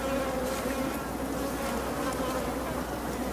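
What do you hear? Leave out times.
Flies buzzing around a poached rhino's carcass.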